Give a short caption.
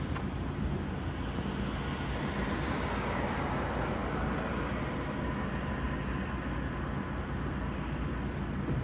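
City bus in motion, heard from inside the cabin: a steady low engine drone with road noise.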